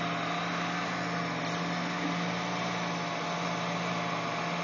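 Homemade CNC diode laser engraver (5 W optical module) running while it engraves dark granite: a steady hum with a faint, slightly wavering whine, and one brief click about two seconds in.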